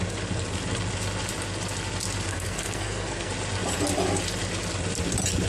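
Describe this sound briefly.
Diced bottle gourd sizzling gently in a kadai over a gas flame.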